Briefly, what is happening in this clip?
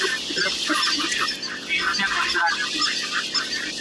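A large herd of wildebeest calling: many overlapping short, nasal grunts and honks, a dense chorus with no pause.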